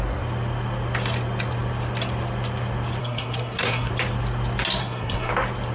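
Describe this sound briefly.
Scattered small clicks and scrapes of a Noctua NF-A15 fan's steel wire clips and plastic frame being pressed onto the fins of an NH-D15 CPU cooler's heatsink.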